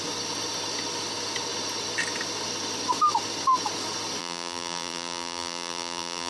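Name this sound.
room tone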